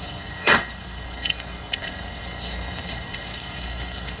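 A single sharp tap just under a second in, then faint rustling and light ticks as small cardstock pieces are handled.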